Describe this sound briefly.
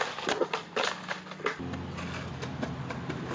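Skateboard wheels and deck clattering on a concrete ledge and pavement: a quick run of sharp knocks and clacks.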